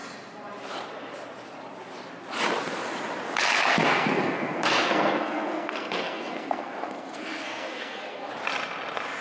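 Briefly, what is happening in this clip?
Hockey goalie skate blades scraping and pushing across the ice and pads dropping onto it during crease movement drills.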